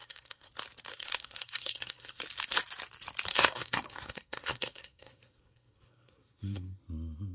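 Foil wrapper of a Pokémon booster pack being torn open and crinkled as the cards are pulled out: a dense, uneven crackle that stops about four and a half seconds in. Near the end there are two short, low hums.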